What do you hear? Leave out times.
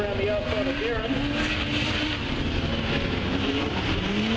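A pack of speedway saloon race cars running on a dirt oval, engines revving up and down in pitch as the cars go through the turns, over a constant drone of the whole field.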